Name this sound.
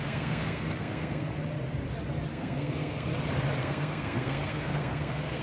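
engine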